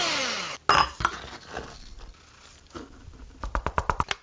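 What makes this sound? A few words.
hand mixer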